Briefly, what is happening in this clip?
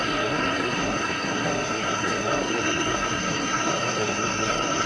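CNC lathe cutting, a steady high whine and hiss of the tool working the spinning workpiece.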